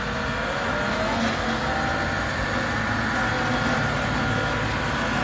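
Caterpillar CS-533E single-drum vibratory soil compactor's diesel engine running steadily as the roller drives along.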